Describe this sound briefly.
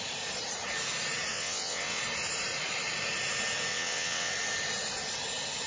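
Dyson Airwrap hair styler with its round brush attachment, blowing air steadily through the hair: an even airy hiss with a faint thin high motor whine.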